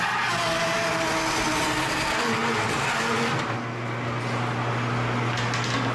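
Electric automatic wire-stripping machine running with a steady low hum while heavy copper cable feeds through, a rough noise over it that eases about three seconds in.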